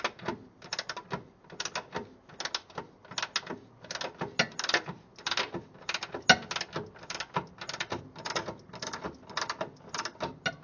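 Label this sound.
ratchet wrench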